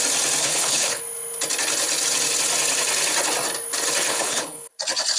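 Wood lathe spinning a small juniper piece while a turning tool cuts at its tailstock end, a rapid rattling chatter with brief pauses. Under it runs a steady squeal from the Laguna live center, whose bearing is worn out, running hot and screeching. The sound breaks off sharply about five seconds in, then the chatter resumes without the squeal.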